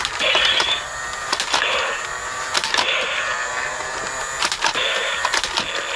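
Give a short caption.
Toy foam-dart blaster firing single semi-automatic shots.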